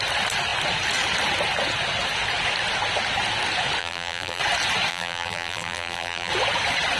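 Shallow rocky stream running: a steady, faint rush of water over stones, with two small clicks in the first second or so.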